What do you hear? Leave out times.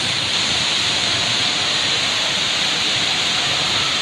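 A tall plunge waterfall, dropping about 100 m down a rock cliff into a pool, making a steady rush of falling water.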